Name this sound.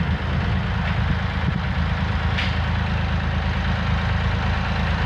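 diesel engine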